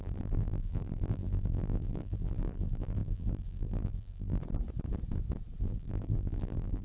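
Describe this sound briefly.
Wind buffeting the microphone outdoors on open water, a rough low rumble.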